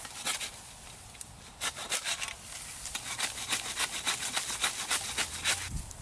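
Hand saw cutting through a dead tree's trunk: quick back-and-forth strokes, about three a second, starting about one and a half seconds in and stopping near the end.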